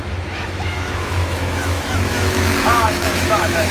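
Stock cars running past on the oval at slow caution speed, the engine noise swelling as the pack comes by, with the track announcer's voice over the public-address system faintly mixed in near the end.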